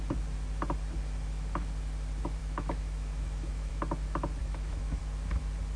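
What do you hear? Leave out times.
Scattered clicks and taps of a computer mouse and keyboard, some in quick pairs, over a steady electrical hum and hiss.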